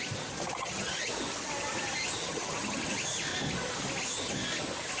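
Capybara eating from a person's hand, making wet sucking and smacking mouth sounds, with a quick run of sharp clicks about three-quarters of a second in.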